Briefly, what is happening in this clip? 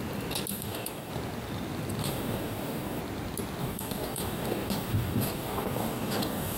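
Small, sharp clicks and taps of LEGO plastic as a minifigure is handled and pressed into a LEGO car's seat, coming in scattered groups over a quiet background.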